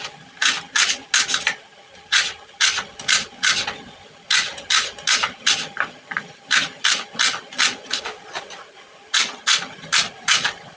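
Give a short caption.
Kitchen knife chopping lemongrass into thin rings on a wooden cutting board.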